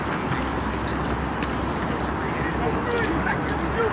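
Indistinct voices of baseball players talking in a group, heard at a distance over steady outdoor background noise and a low hum. A few faint short clicks come about three seconds in.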